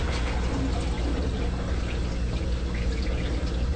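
Water trickling and dripping in a darkroom sink with small scattered splashes, over a steady low hum.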